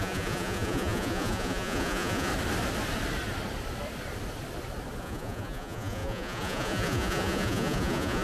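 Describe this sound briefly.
Small shore-break waves breaking and washing up a sandy beach.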